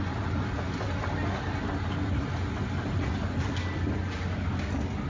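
Circa-1987 Montgomery escalator running under the rider: a steady low hum from the drive and moving steps, with a few faint clicks.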